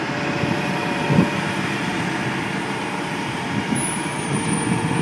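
Bucket truck engine running steadily while its aerial boom holds the bucket aloft. There is a short low thump about a second in.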